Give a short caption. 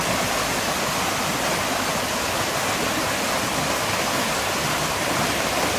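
Shallow creek running over rocks.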